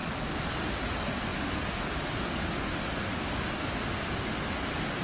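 Waterfall cascading down rock ledges, a steady, very loud rush of falling water.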